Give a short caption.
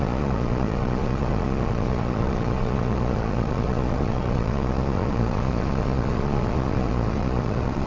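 Sonalika Tiger four-wheel-drive tractor's diesel engine idling steadily.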